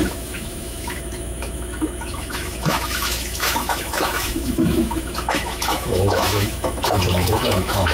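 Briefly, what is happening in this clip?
A hooked crucian carp splashing and thrashing at the water surface as it is played toward the bank.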